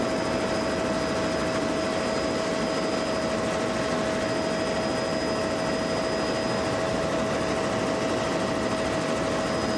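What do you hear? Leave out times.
Helicopter engine and rotor noise heard from inside the cabin in flight: a loud, steady din with constant whining tones over it.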